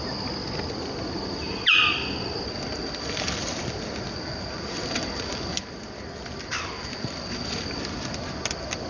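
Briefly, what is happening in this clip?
Male magnificent bird of paradise calling.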